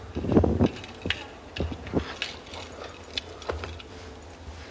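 Scattered light clicks and knocks of people shuffling across a stage and sitting down on a sofa, after a short muffled sound about half a second in.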